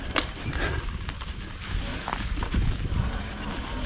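A homemade e-bike being ridden over a bumpy, overgrown woodland track: a steady low rumble with scattered sharp knocks and rattles as it hits bumps, the loudest about half a second in.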